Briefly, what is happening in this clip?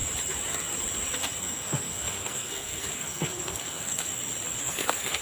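A few short knocks and scrapes of a bamboo pole being worked as a lever against soil and a pasak bumi root as it is pried out of the ground. A steady high-pitched drone runs under them.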